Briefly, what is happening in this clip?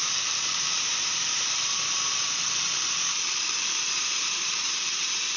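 Sawmill bandsaw headrig running steadily, a loud machine drone with a high whine from the blade.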